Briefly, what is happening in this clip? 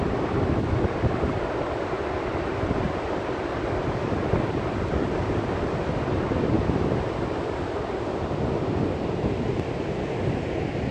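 Steady rushing roar of a large waterfall, with wind buffeting the microphone in an irregular low rumble.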